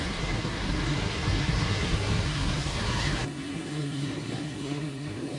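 Steady machine drone from the pinch plate rolling machine in a metal workshop. About halfway through, the loud rushing noise cuts off abruptly, leaving a steady hum.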